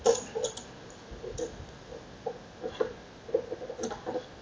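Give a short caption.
Pipe wrench clicking and knocking on the metal filter housing of an airless paint sprayer while the filter is worked open, used in place of the proper tool. Irregular metallic clicks and taps, some with a short ring, and a few louder knocks.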